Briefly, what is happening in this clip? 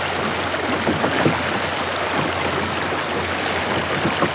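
Steady rush of a small river's current flowing over a riffle, with a few faint light clicks now and then.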